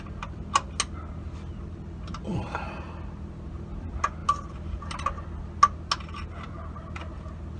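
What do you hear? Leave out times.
Hand ratchet wrench clicking in short runs as a fitting is worked during an oil change, with scattered sharp metallic clicks.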